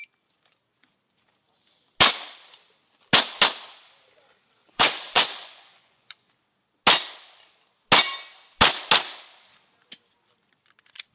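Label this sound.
pistol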